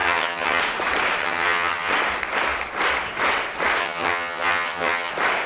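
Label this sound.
audience applause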